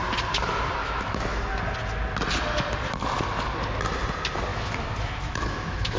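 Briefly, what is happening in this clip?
Pickleball rally: an irregular series of sharp pops as paddles strike the hard plastic ball, along with the ball bouncing on the court, over a background of voices.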